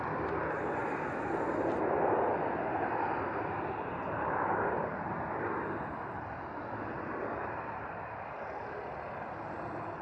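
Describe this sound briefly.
Dassault Falcon 900 trijet's turbofan engines at takeoff power as it climbs away after takeoff: a steady rushing jet noise that slowly fades.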